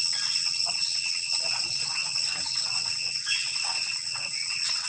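Steady high-pitched insect chorus, one unbroken shrill drone, with faint scattered ticks and rustles beneath it.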